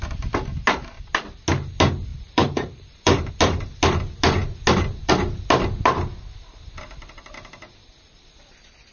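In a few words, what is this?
hammer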